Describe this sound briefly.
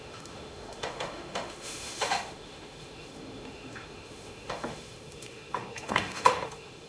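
Hands and a tool working wet clay on a spinning potter's wheel.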